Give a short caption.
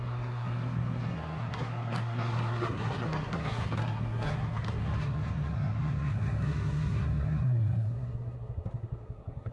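Polaris Ranger 6x6 UTV engine running while it pushes snow with a plow blade.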